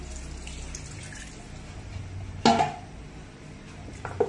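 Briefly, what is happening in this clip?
Stock being poured into a wok of diced pork and vegetables, a faint liquid trickle.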